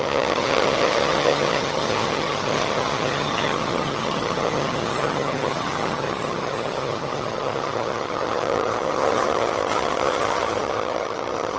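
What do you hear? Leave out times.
Surf and wake washing at an inlet jetty, with wind on the microphone and the steady drone of a large sportfishing yacht's engines.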